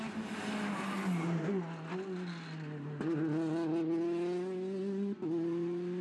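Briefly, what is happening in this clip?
Rally car engines revving hard as the cars drive the stage, the pitch climbing and dropping again and again through gear changes and lifts. The loudest passes come in two stretches.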